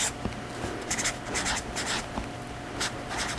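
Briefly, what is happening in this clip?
Dense, continuous scratching and tapping of handwriting, over a steady electrical hum.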